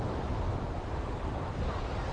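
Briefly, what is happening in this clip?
Sea surf washing steadily onto the beach, with wind rumbling on the microphone.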